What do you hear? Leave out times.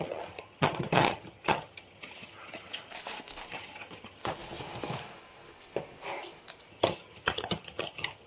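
Hands working on leather shoes with shoe-care tools: irregular scratchy rubbing and scraping, broken by sharp clicks and knocks as the shoe and tools are handled.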